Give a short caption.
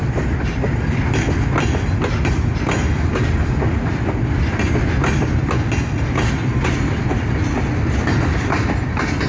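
Empty freight train of hopper wagons rolling past close by: a steady rumble of wheels on rail, with frequent sharp clacks as the wheels cross rail joints.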